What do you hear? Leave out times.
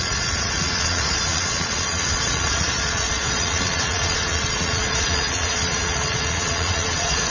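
Corded electric drill with a keyed chuck running steadily while boring out a screw hole filled with hardened wood glue in a guitar's neck joint.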